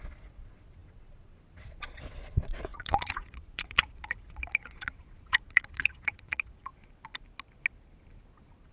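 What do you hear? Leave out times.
Water splashing and lapping against a half-submerged camera as a snorkeler swims at the surface.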